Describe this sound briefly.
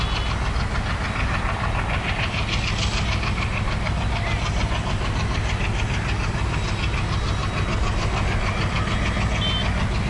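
ALCo diesel engine of an Indian Railways WDG3A freight locomotive running under load as the train passes.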